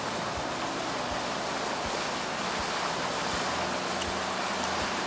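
Wind buffeting the microphone and the sea washing around a fishing boat, over a steady low hum from the boat with a faint regular pulse under it.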